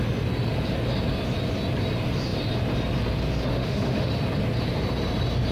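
Taipei Metro 381-type train running at speed between stations, heard from inside the passenger car: a steady rumble of wheels on the track with faint high tones above it.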